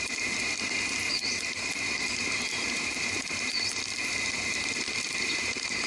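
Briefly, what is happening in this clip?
Wood campfire crackling, with a dense run of small sharp pops and snaps over the steady rush of the flames.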